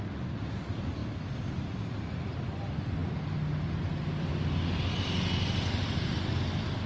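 Jet engines of a Boeing 737-800 (CFM56-7B turbofans) passing overhead: a steady low rumble, with a high whine that grows a little louder about four and a half seconds in and fades near the end.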